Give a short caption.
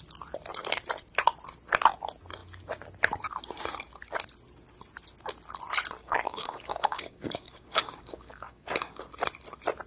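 Close-miked mouth sounds of ice cream mochi being bitten and chewed: a dense, irregular run of sticky smacks and clicks.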